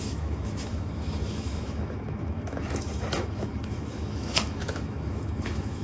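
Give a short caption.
A few short, sharp clicks and taps from hands handling a cardboard box and picking up a pair of scissors, over a steady low hum.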